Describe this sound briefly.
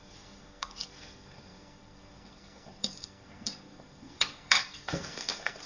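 A metal fork clicks and scrapes on a ceramic plate while eating.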